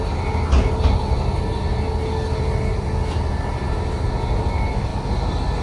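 Steady running noise of a Class 700 Desiro City electric train heard inside the passenger saloon, with two knocks close together about half a second in.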